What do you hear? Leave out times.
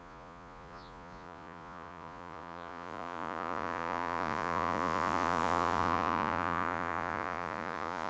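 Road traffic: several vehicles pass close by in turn, each one's tyre and engine noise swelling and fading.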